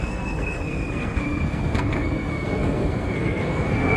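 Steel roller coaster train running fast along its track with a steady low rumble. A single high, whine-like tone is held throughout and falls slowly in pitch.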